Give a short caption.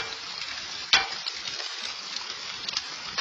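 Light rain pattering, a faint steady hiss full of small drip ticks.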